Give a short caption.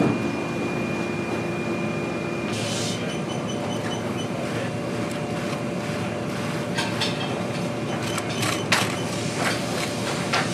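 Industrial post-bed sewing machine stitching a new leather lower onto an old boot upper, running steadily with a rapid run of needle clicks.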